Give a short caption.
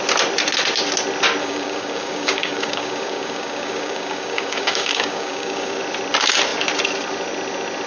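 Scattered light clicks and taps from pats of butter being cut from a paper-wrapped stick and set onto a cake in a glass baking dish.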